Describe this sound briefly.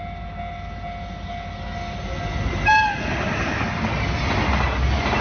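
Freight train passing on the elevated track.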